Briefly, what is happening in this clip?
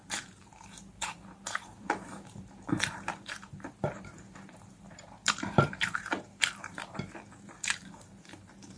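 A person eating chicken and rice by hand.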